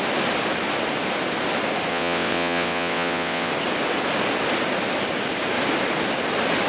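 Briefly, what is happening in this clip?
River water pouring over a waterfall.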